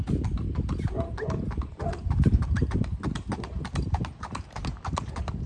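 A horse's hooves clip-clopping on a paved road in a steady rhythm as it pulls a two-wheeled cart.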